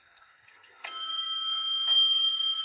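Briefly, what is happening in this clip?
Warmink Dutch wall clock striking twelve on its bell after the hammer has been adjusted so it hits.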